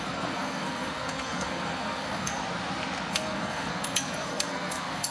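Scattered light metallic clinks of a socket wrench and long extension knocking against engine-bay parts, about six sharp ticks spread irregularly over a steady background hiss.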